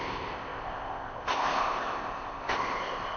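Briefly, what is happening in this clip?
Badminton rally.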